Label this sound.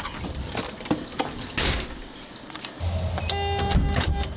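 buzzer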